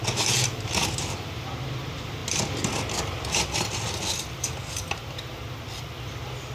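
Hand tools clattering as they are picked up, moved and set down on a wooden workbench: several separate sharp clicks and knocks over a steady low hum.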